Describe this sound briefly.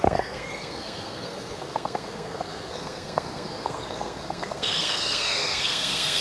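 Kitchen handling sounds over a steady hiss: scattered light clicks and knocks of a plastic oil bottle and a metal pressure cooker and its lid being handled.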